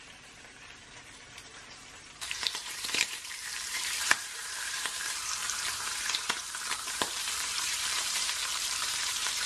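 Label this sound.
frying bacon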